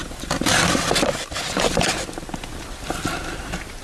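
Cardboard box of a compressed-air tank handled with gloved hands as it is picked up, set down and opened: a cluster of scraping, rustling knocks about a second in, another at about two seconds, then quieter handling.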